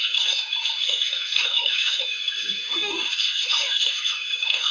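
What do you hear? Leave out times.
Water running steadily from a kitchen tap, a continuous hiss.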